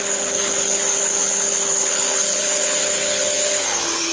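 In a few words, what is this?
RC helicopter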